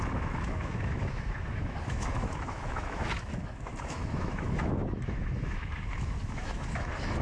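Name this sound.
wind noise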